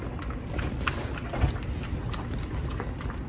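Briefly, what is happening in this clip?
A small dog lapping kefir from a plastic bowl.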